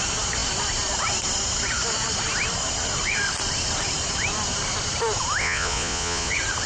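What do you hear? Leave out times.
A night-time insect chorus: a steady high-pitched drone.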